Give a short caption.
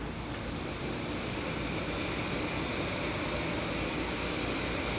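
Pickup truck carrying a truck camper driving slowly into a large test chamber.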